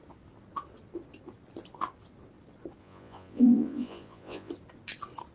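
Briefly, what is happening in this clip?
Close-miked mouth sounds of baked clay (Punjab ki mitti) being chewed: irregular crisp crunches and small clicks.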